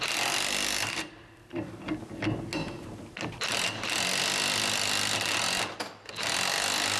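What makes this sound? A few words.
power driver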